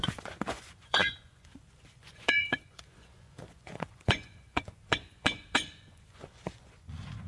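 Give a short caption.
Salvaged clay bricks knocked and clinked against one another as they are stacked by hand into a fire pit: a series of sharp clinks and dull knocks, a few of them ringing briefly.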